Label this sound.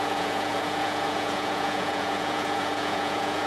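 fume extractor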